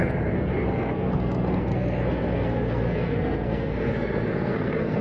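Low-flying military attack helicopter, loud and steady with turbine and rotor noise, starting abruptly.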